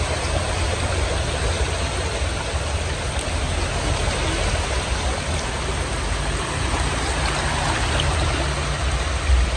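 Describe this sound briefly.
Shallow rocky stream running steadily: an even rush of water with a deep rumble under it.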